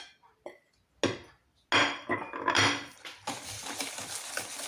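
A metal spoon knocking and scraping against a plate and mixing bowl as flour is pushed off into cupcake batter, loudest twice about two and three seconds in. From about three and a half seconds in, a wire whisk stirs the flour into the batter with a steady swishing.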